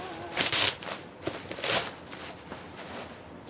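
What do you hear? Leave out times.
Plastic bubble wrap rustling and crinkling in short bursts as a wrapped package is handled and unwrapped by hand.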